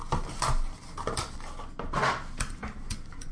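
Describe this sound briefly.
Hands opening a hockey card box and handling the small cardboard boxes inside on a glass counter: irregular taps, knocks, scrapes and rustles of cardboard.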